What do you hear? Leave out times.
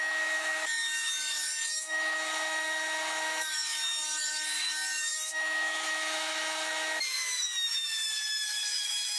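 Spindle moulder (shaper) with a roller power feeder cutting a profile along a wooden board.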